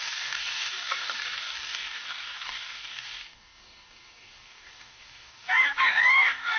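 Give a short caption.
Fish steaks frying in hot oil in a pan.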